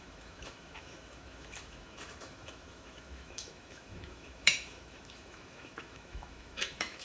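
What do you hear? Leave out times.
Spoon and fork clinking and scraping against ceramic plates and bowls during a meal.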